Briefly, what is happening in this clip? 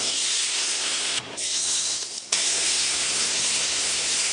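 Loud sizzling hiss of grouper pieces frying in a hot wok.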